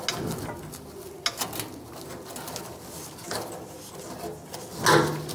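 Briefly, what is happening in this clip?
Rubbing, creaking and scattered clicks of a plastic fuel-tank vent valve being worked out of its rubber seal and old, hardened vent hose by a gloved hand.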